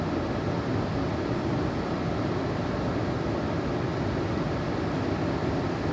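Lynn Creek's water rushing steadily through the canyon, a constant even rush with no change in level.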